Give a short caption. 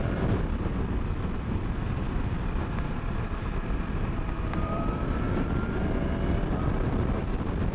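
Wind rushing over the microphone with road and engine noise from a BMW S1000RR sportbike's inline-four cruising at freeway speed, steady throughout.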